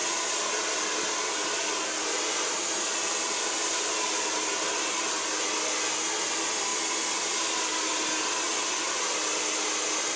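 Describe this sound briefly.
Handheld hair dryer switching on abruptly and running steadily while it blows through a man's hair: a loud, even rush of air with a steady motor hum in it.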